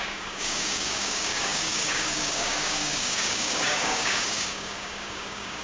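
Compressed air hissing steadily in a furniture workshop. It starts about half a second in and cuts off abruptly about four seconds later, over a faint steady hum.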